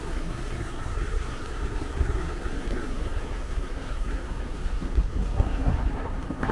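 A motor vehicle's engine running steadily over a low rumble, with a few short knocks near the end.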